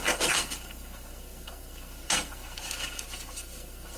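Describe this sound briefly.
A plastic louvered vent panel on a truck camper's outside wall being handled and opened.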